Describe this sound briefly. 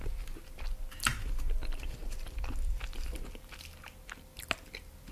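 Close-miked mouth sounds of someone eating soft dessert: wet chewing and many sharp mouth clicks and smacks, with a low muffled rumble in a few stretches, and a spoon or fork working through cake in a plastic container now and then.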